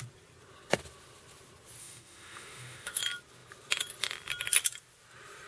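Small metal fly-tying tools clinking against each other and the vise while a feather is wound on as a collar. A single sharp click about a second in, then two short runs of light ringing clinks.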